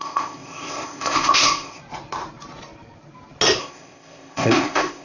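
A metal fork clinking and scraping against a glass mixing bowl as strawberry yogurt is scraped into it, in a string of short, sharp knocks and scrapes, the loudest about a second in.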